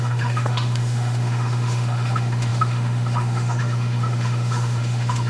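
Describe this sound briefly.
Water trickling and dripping in a planted paludarium, many small drips scattered throughout, over a steady low hum whose level steps down a few times.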